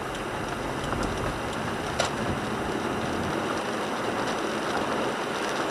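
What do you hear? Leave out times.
Steady hiss of rain and tyres on a wet road, heard from inside the cabin of a 1998 Toyota 4Runner driving in the rain, with a few faint, scattered clicks.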